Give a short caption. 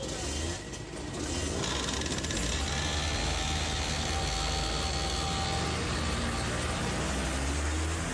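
Rotax Max Evo 125 cc two-stroke kart engine.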